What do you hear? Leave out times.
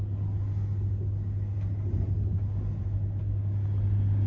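Steady low hum and rumble inside a passenger train carriage under way.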